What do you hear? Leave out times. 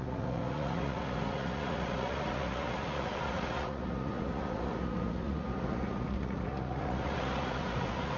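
Toyota GR Yaris's 1.6-litre turbocharged three-cylinder engine under hard acceleration on track.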